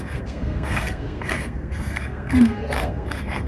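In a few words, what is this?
chalk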